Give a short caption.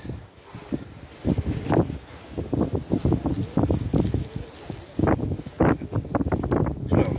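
Irregular bursts of rustling and handling noise, with wind buffeting the microphone.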